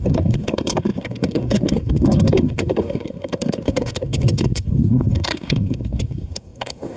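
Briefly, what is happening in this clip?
Socket ratchet clicking in quick runs as a skid-plate bolt is turned in, with metal tool clinks and handling noise.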